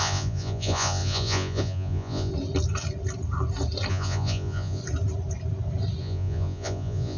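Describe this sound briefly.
Wet chewing and smacking mouth sounds of someone eating pizza, made up of many short clicks over a steady low hum.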